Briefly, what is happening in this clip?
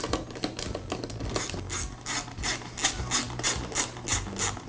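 Hand driver backing out the screws of a Ridgid drain auger motor's side cover.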